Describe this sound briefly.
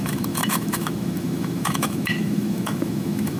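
Small clicks and taps of a headphone amplifier's circuit board being worked along the rails of its aluminium case, a quick run of clicks first.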